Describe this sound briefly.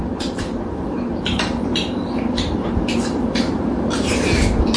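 Metal spoons tapping and scraping in bowls of curry, along with small mouth sounds of eating.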